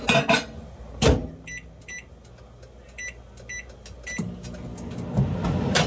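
Microwave oven being started: a door shuts with a clunk, a few short keypad beeps follow, then the oven starts running with a steady low hum that grows louder.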